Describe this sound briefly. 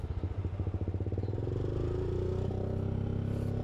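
Sport motorcycle engine running at low revs as the bike pulls away.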